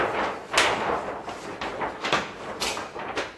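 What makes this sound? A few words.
wallpaper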